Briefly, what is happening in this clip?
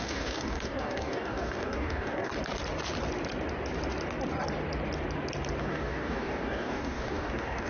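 Light, irregular clicking and ticking from a spinning reel and rod handling as a hooked chub is played, over a steady low background hiss.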